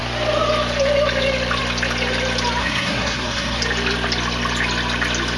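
Water trickling and bubbling steadily in an aquarium, with a steady low hum underneath.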